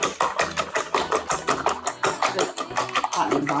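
Wire balloon whisk beating eggs and sugar in a stainless steel bowl: rapid, even clicking of the wires against the metal, several strokes a second, as the sugar is whisked until it dissolves.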